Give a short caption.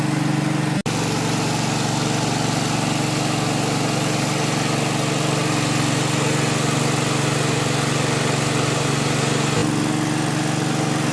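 Small household-scale rice milling machine running steadily under load with an even motor drone; the drone's pitch shifts abruptly a few times.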